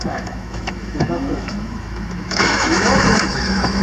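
Volkswagen Polo's 1.6 8-valve flex-fuel four-cylinder engine starting, heard from inside the cabin. It catches about two and a half seconds in and settles into a steady idle.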